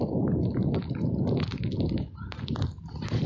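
Footsteps through wet grass, a quick irregular run of soft knocks and swishes, over a low rumble of wind and handling on a phone microphone.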